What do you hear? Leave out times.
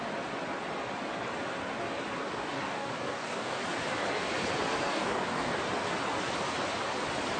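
Outdoor city street ambience: a steady, even rushing hiss of traffic and air.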